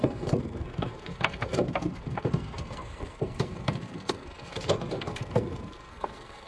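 Rapid, irregular clattering and knocking of hard objects, thinning out about five and a half seconds in.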